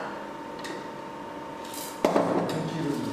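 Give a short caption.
Small electric sample coffee roaster running with a steady high hum.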